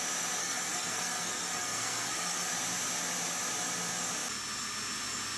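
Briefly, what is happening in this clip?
Wabeco D6000 lathe running, its spindle driven by an inverter-fed three-phase motor through a belt countershaft: a steady running hum with a high whine.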